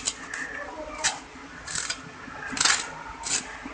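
Hand-held metal vegetable peeler scraping the skin off a raw green mango, a series of faint, short strokes.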